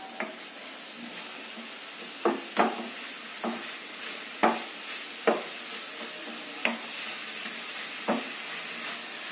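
Grated radish sizzling steadily as it fries in a kadhai on a high gas flame, while a spatula stirs it and knocks against the pan about seven times at irregular intervals.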